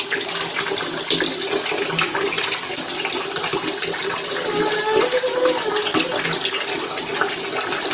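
Water running steadily into a bathtub, with small splashes and knocks as a toddler handles plastic bath toys.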